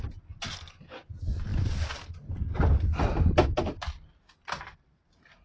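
Wind buffeting the microphone in heavy gusts, with rustling and several sharp knocks from fishing gear being handled in a car's open boot about three and a half seconds in.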